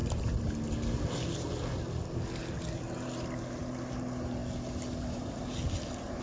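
Personal watercraft engine running steadily as it drives a flyboard's water jet, heard across open water, with wind buffeting the microphone.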